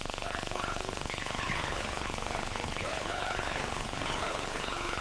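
Steady hiss and crackle of an old optical film soundtrack, with faint, indistinct voices in the background.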